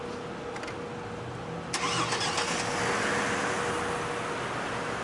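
Chevrolet Trailblazer's 4.2-litre inline-six being started: it catches about one and a half seconds in and runs on steadily at idle. The engine has a misfire, which the scan tool counts on cylinder 2 during an ignition-coil swap test.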